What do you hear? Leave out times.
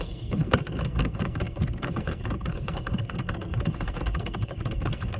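Ratchet wrench clicking rapidly and unevenly as it backs 10 mm nuts off the battery-area power and ground posts.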